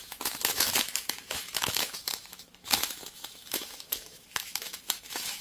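A strip of small clear plastic packets of round diamond-painting drills crinkling as it is handled in the fingers, a run of irregular little crackles.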